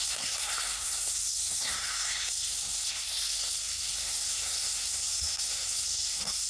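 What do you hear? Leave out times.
Steaks frying in garlic butter, sizzling steadily in a small pan on a gas canister camping stove.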